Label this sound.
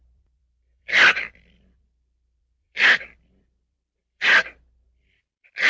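ferret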